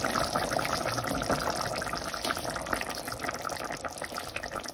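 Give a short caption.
Mackerel and cauliflower curry bubbling in a stainless steel pot, faint and steady with many small pops.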